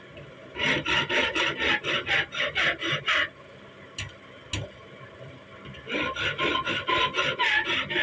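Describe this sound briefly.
Hand file rasping back and forth on a small steel rifle part clamped in a bench vise, in six bouts of quick strokes with short pauses between. The part is being filed down so the rifle's hammer will catch and lock.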